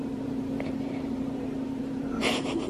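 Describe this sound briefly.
Steady low electrical or mechanical hum, like a running appliance or fan in the room.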